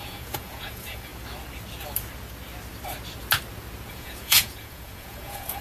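Hard clicks of an RC truck differential being fitted by hand into its plastic bulkhead case: a few light ticks, then two sharp clicks about a second apart, the second the loudest.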